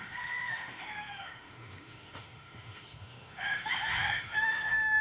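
A rooster crowing: one long, loud call begins about two-thirds of the way in and is still going at the end, with fainter chicken calls in the first second.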